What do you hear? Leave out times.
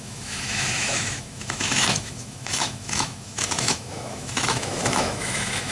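A rolled-up paper tube scraped and rubbed back and forth across a rug, with soft rustling swishes and several light taps.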